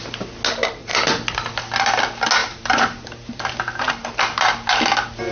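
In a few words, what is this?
clattering objects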